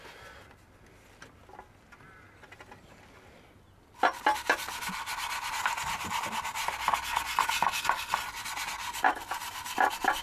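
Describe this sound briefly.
Stiff brush scrubbing dirt and old silicone sealant off a BMW M10 engine's valve cover, with sharp knocks now and then as it hits the metal.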